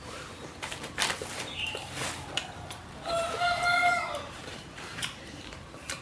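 A rooster crowing in the background, one long held call about three seconds in, over scattered soft clicks and smacks of someone eating with their fingers.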